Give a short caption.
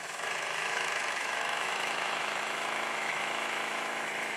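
Cheddar Puffin Mk1 model steam plant running steadily under live steam: the small steam engine makes a fast, even mechanical rattle together with the boiler's gas burner.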